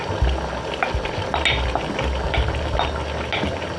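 Chopped vegetables being scraped off a plate with a wooden spoon into a pot of simmering curry: a string of short knocks and taps, about seven in four seconds, over the pot's steady low sizzle.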